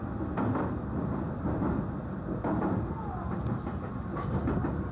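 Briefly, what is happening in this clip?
Meitetsu 3500 series electric train running at speed, heard from inside the car: a steady rumble with repeated clatter of the wheels over rail joints as it crosses a steel truss river bridge.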